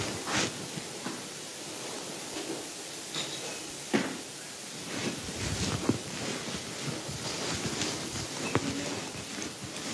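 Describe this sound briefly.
Steady hiss of room noise with scattered soft clicks and rustles from people in the pews.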